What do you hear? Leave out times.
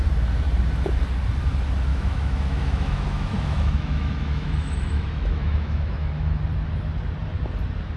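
Steady low rumble of road traffic, with a faint engine hum.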